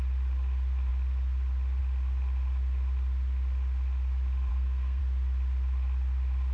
Sound effects > Other mechanisms, engines, machines
Desktop fan (side miced 10cm away) 64hz
Subject : A traditional "big" desktop tabletop fan. 3 bladed 25CMish blade to blade. Date YMD : 2025 July 23 Early morning. Location : France indoors. Sennheiser MKE600 with stock windcover P48, no filter. Weather : Processing : Trimmed and normalised in Audacity.
3-blade, air, buzz, Fan, FR-AV2, hum, humm, Hypercardioid, MKE-600, MKE600, near, noise, Sennheiser, Shotgun-mic, Shotgun-microphone, side-mic, Single-mic-mono, Tascam